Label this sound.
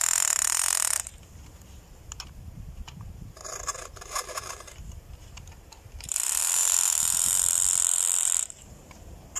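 RC boat motor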